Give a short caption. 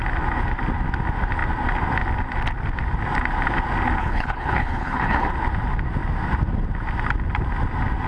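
Steady wind and road rumble from a bicycle-mounted camera riding along a snowy city cycle lane, with a few sharp clicks or knocks now and then.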